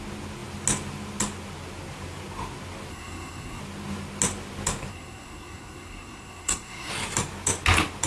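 Computer mouse clicking against near silence: two pairs of clicks, each pair about half a second apart, then a quicker run of clicks in the last two seconds.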